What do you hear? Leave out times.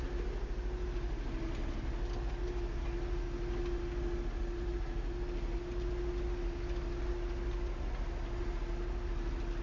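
Erkunt tractor's diesel engine running steadily under load, heard from inside the cab, while it pulls a harrow across a field. A steady whine runs over the drone.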